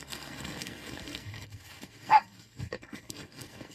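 Plastic mailer bag crinkling as it is torn open and emptied, with one short, sharp dog bark about two seconds in, the loudest sound, followed by a few light knocks.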